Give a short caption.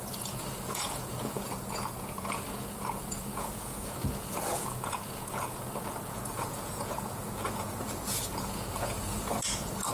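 Eating sounds: wooden chopsticks clicking against a ceramic bowl, with chewing, as many short irregular clicks.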